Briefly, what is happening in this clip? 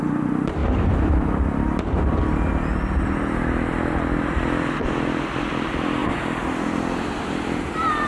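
Aerial fireworks shells bursting.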